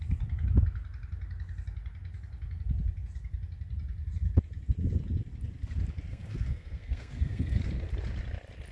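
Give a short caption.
Wind buffeting the microphone: a low, uneven rumble that swells and fades, with a few faint ticks.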